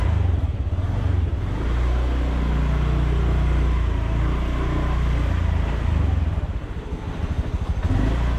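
Motorbike engine running as the bike rides slowly along, its pitch rising and falling as the rider throttles on and off.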